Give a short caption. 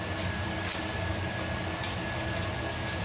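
A few faint short rustles and clicks of cardstock being handled at a craft table.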